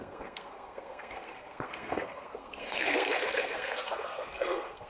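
A small hooked trout splashing at the river's surface as it is reeled in to the net, over a steady wash of flowing water; the splashing is loudest in a burst about two and a half seconds in.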